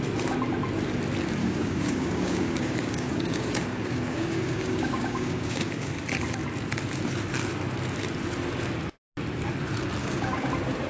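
Parcel wrapping of paper and plastic being handled and torn open by hand, with scattered crackles over a steady low hum. The sound cuts out briefly about eight and a half seconds in.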